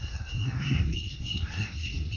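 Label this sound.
bird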